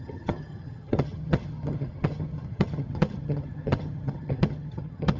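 Aerial fireworks bursting in a rapid, irregular series of sharp bangs, about two a second, over a steady low rumble.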